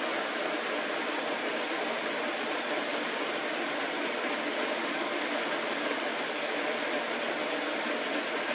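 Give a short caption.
Steady, even hiss of noise that holds at one level with no changes.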